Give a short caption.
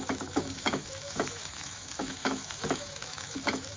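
Drumstick pieces sizzling in a non-stick pan while a spatula stirs and tosses them, knocking and scraping against the pan about a dozen times at an uneven pace.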